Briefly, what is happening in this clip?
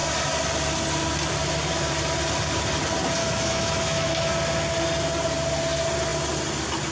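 CAT 305E2 mini excavator's diesel engine running steadily under working load as the boom and bucket dig rubble, with a hydraulic whine that comes and goes.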